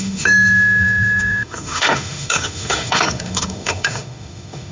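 Metal tools and parts clinking, a string of separate sharp clinks; near the start a steady high whine lasts about a second.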